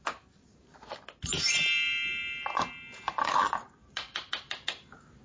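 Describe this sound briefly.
Plastic toy kitchen pieces being handled, with scattered clicks and knocks.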